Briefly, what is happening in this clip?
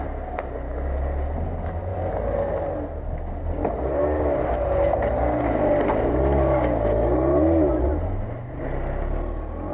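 UAZ-469 off-road 4x4 engine revving up and down under load as it crawls through brush.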